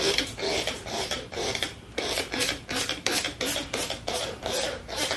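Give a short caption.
Hand trigger spray bottle pumped over and over, spritzing liquid.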